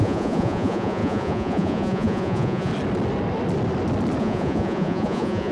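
Large aerial fireworks display: a loud, unbroken barrage of shell bursts and crackling that blurs into one continuous rumble.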